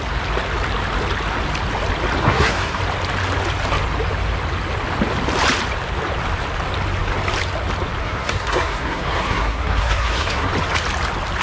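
Shallow creek water running over rocks in a riffle, a steady rushing, with a few sharper splashes from wading steps through the water.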